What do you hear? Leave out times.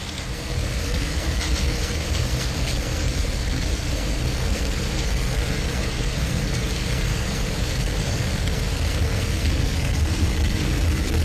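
Asphalt plant drying drum and its feed conveyor running, a steady mechanical rumble with a hiss.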